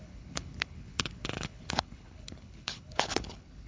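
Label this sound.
knife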